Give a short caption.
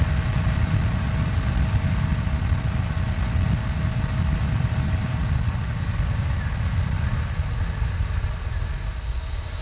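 Freewing Vulcan's 70 mm 12-blade electric ducted fan, driven by a 2957-2210Kv brushless motor on a 6S pack, run up to high power.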